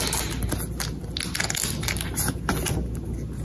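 Yu-Gi-Oh trading cards being handled and flipped through by hand: faint, irregular clicks and rustles as the cards slide over one another.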